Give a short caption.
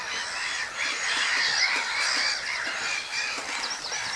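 A dense chorus of waterbirds calling over one another: many short, harsh black-headed gull calls, with greylag geese honking.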